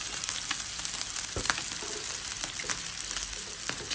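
A steady hiss with scattered small crackles and clicks.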